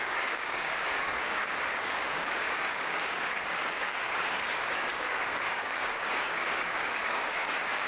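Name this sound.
applause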